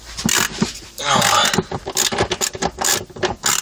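Small ratchet with a 10 mm socket turning out a loosened seat-rail bolt: a run of irregular pawl clicks. A short voice sound comes about one and a half seconds in.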